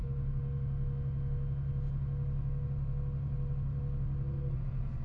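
Massey Ferguson 7618's six-cylinder engine heard from inside the cab, working under load as its PTO drives the K-Two muck spreader's beaters. A steady drone and a higher whine set in just after the start.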